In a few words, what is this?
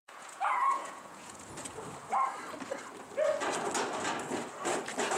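dog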